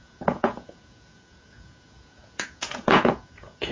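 Hands handling a Milwaukee M12 battery pack's plastic housing and wiring: a couple of soft clicks about half a second in, then a cluster of sharp plastic clicks and knocks a little before three seconds in, with more near the end.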